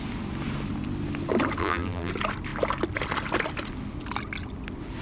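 Water sloshing and splashing as a keepnet full of small fish is dipped and tipped into a lake, releasing the catch. The splashes start about one and a half seconds in and come in irregular bursts.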